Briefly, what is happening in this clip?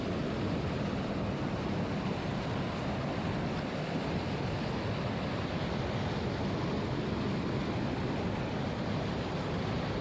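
Whitewater pouring over a small river drop close by, a loud steady rush.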